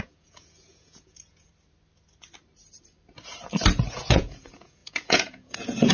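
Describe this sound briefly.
Pen scratching across lined paper in a spiral-bound notebook, in many short strokes with pauses.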